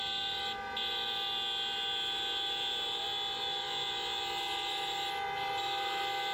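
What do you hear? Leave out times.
Many taxi car horns held down together in a continuous blare of several pitches at once, from a slow-moving taxi procession.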